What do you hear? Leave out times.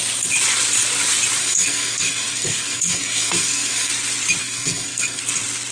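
Beaten eggs sizzling in butter in a small wok while a fork stirs them briskly, the fork clicking and scraping irregularly against the pan.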